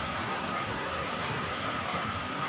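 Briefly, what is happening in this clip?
Steady rushing of water pouring over a wide, rocky river cascade, with a thin steady high tone running through it.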